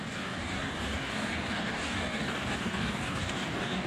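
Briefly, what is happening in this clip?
A long freight train of tank cars and hopper wagons rolling past close by: a loud, steady noise of steel wheels running on the rails that keeps on without a break as wagon after wagon goes by.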